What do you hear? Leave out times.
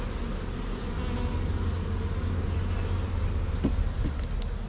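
Honey bees buzzing steadily in large numbers: a wild colony, freshly dug out of its ground nest, swarming on and around a wooden hive box.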